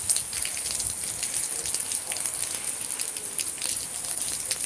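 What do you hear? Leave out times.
Steady rain falling: a constant hiss with a dense patter of drops striking nearby surfaces.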